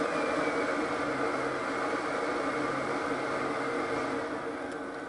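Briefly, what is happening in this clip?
Small electric air-pump blower feeding a forge, its motor whirring as its triac speed controller is turned down.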